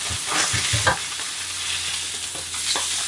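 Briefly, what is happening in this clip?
Black bream fillets sizzling in butter in a frying pan, with sharp knocks and scrapes of the spatula and pan.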